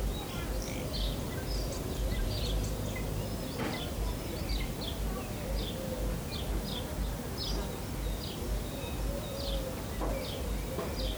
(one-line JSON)
{"title": "Chemin des Sablons, La Rochelle, France - helicopter passage seveso district", "date": "2020-04-11 19:19:00", "description": "helicopter passage seveso district then sounds of the avifauna district of spring\nORTF DPA 4022 = Mix 2000 AETA = Edirol R4Pro", "latitude": "46.17", "longitude": "-1.21", "altitude": "10", "timezone": "Europe/Paris"}